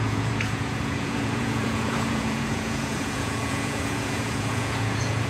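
A steady low hum under a constant hiss, with a faint click about half a second in.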